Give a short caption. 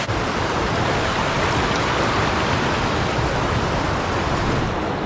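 Shallow bush creek running over stones.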